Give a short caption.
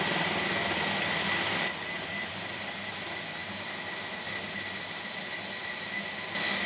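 Bosch food processor motor running at speed, chopping a full bowl of raw meat and vegetables, with a steady high whine over the churning.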